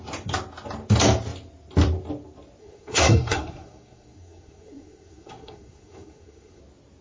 Lock - Unlock
locking and unlocking a door
key, door, keys, unlocking, lock, locking, unlock